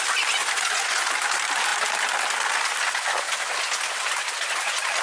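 Fast-forwarded footsteps and station bustle, sped up into a dense, high-pitched chatter of rapid clicks and hiss with no low end.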